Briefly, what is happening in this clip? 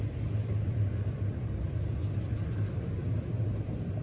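Double-stack intermodal freight train's loaded well cars rolling past: a steady low rumble of steel wheels on the rails.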